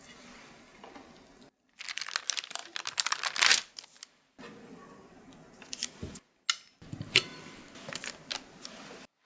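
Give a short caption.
Light sharp clicks and taps.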